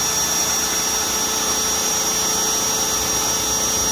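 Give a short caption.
Power drill running with a steady motor whine, driving a twist bit into a rusted Phillips screw whose head is stripped, to drill it out of a bus marker-light housing.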